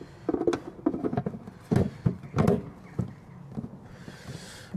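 Hands handling small parts, likely the screws and charger cover: a few sharp clicks and knocks, the loudest two about two and three seconds in, then a brief soft rustle near the end.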